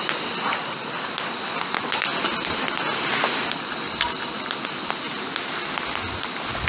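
Backpacking canister stove burning under a small pot of water at a rolling boil: a steady high hiss with irregular sharp clicks and pops.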